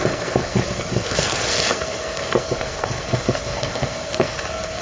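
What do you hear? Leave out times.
A pony's hooves striking the arena ground at a trot.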